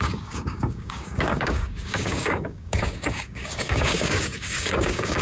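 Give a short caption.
A folded paper poster being unfolded by hand: paper rustling and crinkling in irregular bursts.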